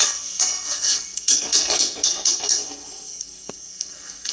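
Hot oil sizzling in a metal wok as a fried sago papad is lifted out, a perforated metal skimmer clinking and scraping against the pan several times. After about three seconds the clatter stops and only a quieter sizzle with a couple of faint clicks remains.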